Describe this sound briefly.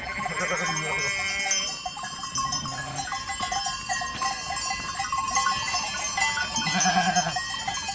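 Many livestock bells clanking and ringing without a break, as a herd of bell-wearing animals grazes.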